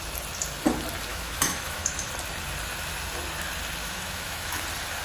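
Okra and peanut batter fritters sizzling in hot coconut oil in an iron kadai. A steady frying hiss, with a few sharper crackles in the first couple of seconds.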